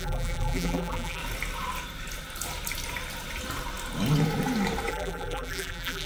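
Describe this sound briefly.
Cold water running from a tap into a bathroom sink while a man splashes it onto his face to rinse.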